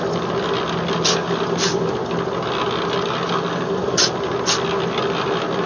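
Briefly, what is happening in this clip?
Portable drum concrete mixer running with a steady hum while sand is shoveled into its turning drum.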